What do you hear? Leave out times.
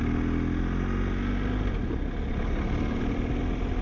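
BMW R1250 boxer-twin motorcycle engine under way.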